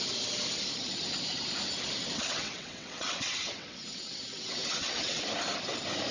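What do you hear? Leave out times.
Pneumatic reinforcing-mesh welding machine running.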